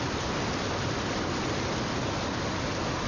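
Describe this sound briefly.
Rushing water of a mountain stream, an even, unbroken hiss.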